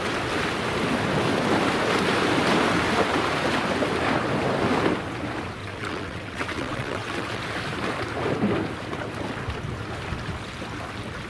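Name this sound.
ship engine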